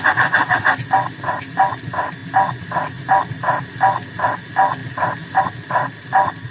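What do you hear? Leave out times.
Dapol Terrier model steam locomotive's Howes sound system playing steam chuffs through its speaker in a fast, even rhythm.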